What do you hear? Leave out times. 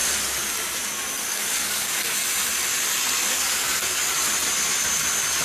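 Bachmann HO-scale Strike Force model train running on its track: a steady hum of the locomotive's electric motor and the rolling of the wheels.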